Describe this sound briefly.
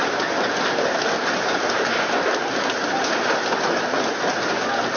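Steady rush of water spray and churning sea along a fishing boat's hull, with many small knocks and slaps as skipjack tuna are flipped onto the deck and flap there.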